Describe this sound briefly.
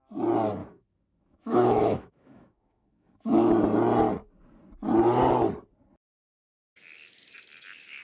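A sequence of different animal calls.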